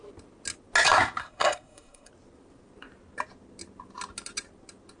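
Small plastic posts being snapped off inside a Commodore 64 power supply case: sharp cracks about a second in, then scattered light clicks and taps of plastic.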